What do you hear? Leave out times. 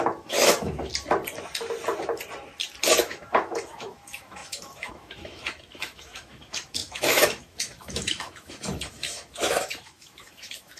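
Pakhala, watered rice, being eaten by hand: fingers scooping and splashing in the rice water in steel bowls, with wet eating sounds and scattered short clicks and taps on the steel.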